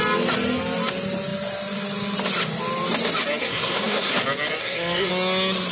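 Electric juicer's motor whining as carrots are pushed down into it by hand and ground up, its pitch sagging and rising again as each carrot loads the motor.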